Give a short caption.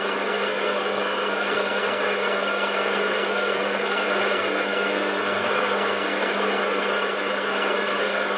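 Milling machine running, its spindle turning an edge finder.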